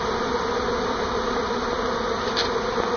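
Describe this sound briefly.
Honey bee swarm in flight, a colony on the move to a new home: the steady, dense buzz of many bees at once. A few short clicks stand out over the hum.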